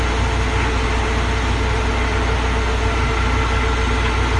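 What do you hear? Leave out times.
Ceramic fiber mat forming machine running.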